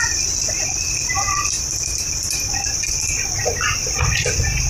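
Egg-coated bread frying in shallow oil in a pan: a faint steady sizzle with scattered small crackles and pops.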